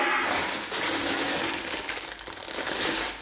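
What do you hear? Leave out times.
Plastic bags of screws and fixings crinkling as they are handled and set down on a table.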